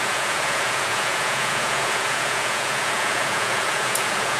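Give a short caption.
Steady hiss with no tone in it.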